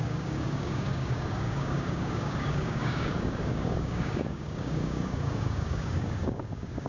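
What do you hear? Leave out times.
Motorbike engines and street traffic close by, heard from a moving bicycle, with a steady low engine hum.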